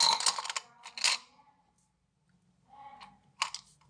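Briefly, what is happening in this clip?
Makeup brushes knocking and clattering as they are handled and put into a cup holder.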